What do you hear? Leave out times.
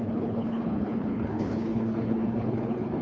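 Jet engines of a Boeing 787 airliner on final approach: a steady drone with a low hum.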